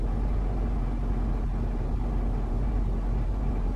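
Steady low rumble and hum inside a car's cabin, with no distinct events.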